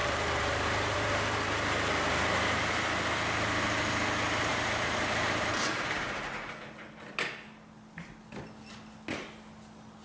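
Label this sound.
tractor engine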